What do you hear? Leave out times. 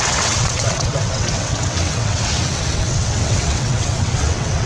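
Short, arching coo calls from a long-tailed macaque.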